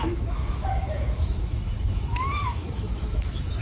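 Short, high squeaky cries from a young animal, twice about two seconds apart, each rising and then falling in pitch.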